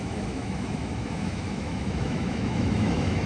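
Freight train passing through a station platform: a steady, loud rumble of locomotive and wagons rolling by close at hand.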